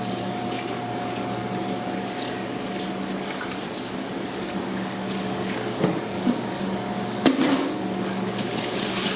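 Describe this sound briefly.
Steady hum of kitchen machinery under an even rushing, water-like noise, with a few knocks and clatters.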